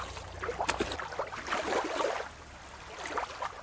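Water splashing and sloshing, first as a toy is moved through shallow river water; about a second in the recording changes to a different one with a rushing splash of water.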